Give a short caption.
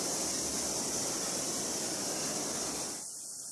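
Loud, steady rush of water from the stream inside a limestone cave.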